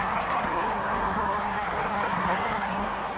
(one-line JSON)
{"title": "Vytauto pr., Kaunas, Lithuania - Dry leaves rustling along pavement", "date": "2021-04-22 12:27:00", "description": "Traffic, pedestrian footsteps, wind moving dry leaves along the pavement. Recorded with ZOOM H5.", "latitude": "54.89", "longitude": "23.93", "altitude": "31", "timezone": "Europe/Vilnius"}